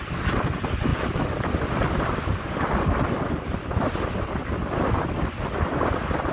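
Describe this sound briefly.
Wind buffeting the microphone over the rush and splash of water along a catamaran's hulls as it moves through open sea, the water noise rising and falling in surges.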